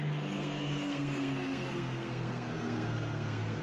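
A formation of small single-engine propeller planes flying over, their engines droning together, the pitch dropping steadily as they pass.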